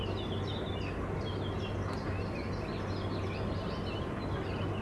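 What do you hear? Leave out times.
Many small birds chirping and singing continuously in the background, over a steady low hum.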